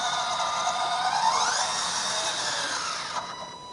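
Hydraulic pump of a 1/14 scale RC excavator whining as the upper structure slews around. The whine rises in pitch under load about a second in, falls away and mostly stops about three seconds in, then picks up briefly near the end.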